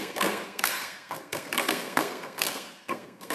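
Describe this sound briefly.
A group performing hand percussion in unison: rhythmic slaps, taps and claps in repeated patterned phrases broken by short pauses.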